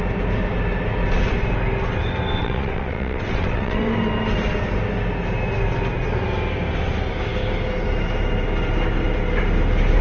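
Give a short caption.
Interior of a Solaris Urbino 18 IV articulated city bus under way: a steady low drivetrain rumble with road noise and light rattles.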